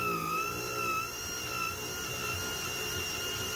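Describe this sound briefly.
Pneumatic air ratchet running a socket on a long extension to drive down a seat-lift bracket bolt.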